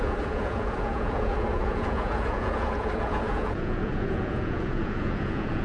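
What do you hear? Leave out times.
Steady low rumble of a vehicle in motion.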